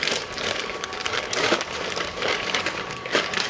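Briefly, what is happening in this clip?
Plastic packaging bag crinkling and rustling as a new transmission filter is unwrapped, in quick irregular crackles.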